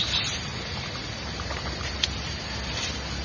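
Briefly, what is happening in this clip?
Steady, high-pitched drone of insects in the surrounding vegetation, with a few faint clicks.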